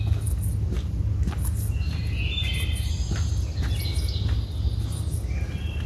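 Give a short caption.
Songbirds giving short chirps and whistles and insects calling in quick high pulses, with a hiker's footsteps on a dirt forest trail and a steady low rumble of wind and handling noise on the microphone.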